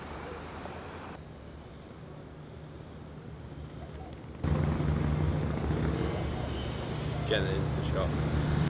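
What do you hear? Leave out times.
City street traffic.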